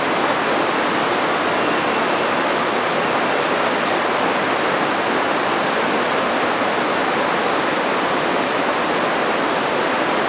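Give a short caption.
Steady rush of water pouring over a river dam, an even hiss-like noise that does not change.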